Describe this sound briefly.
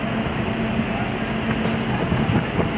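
A ferry's engines drone steadily under a dense rush of wind and churning water, heard from the open stern deck.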